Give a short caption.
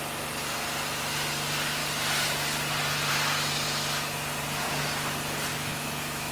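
Pressure washer at work: a steady motor hum under the hiss of the high-pressure water jet striking a car's bodywork, the spray noise swelling louder in several spells.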